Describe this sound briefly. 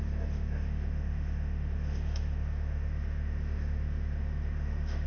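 An engine running steadily at idle, with a constant low hum that does not change in pitch, and faint voices in the background.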